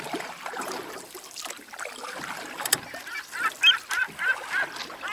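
A steady rushing wash with a run of short bird calls, about three a second, in the second half.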